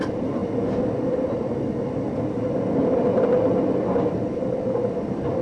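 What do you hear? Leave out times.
DB Class 628 diesel multiple unit heard from its driver's cab while running along the line: a steady drone of engine and wheels on rail with a constant hum, and a few faint clicks now and then.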